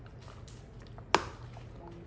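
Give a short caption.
A wolfdog gnawing a hard, stick-shaped dog treat.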